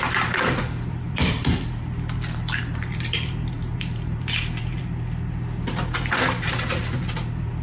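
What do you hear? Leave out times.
Eggs being cracked into a stainless steel stand-mixer bowl.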